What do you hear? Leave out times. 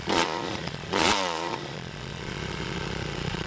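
2014 Kawasaki KX250F's single-cylinder four-stroke engine, on its stock exhaust, is kick-started from cold.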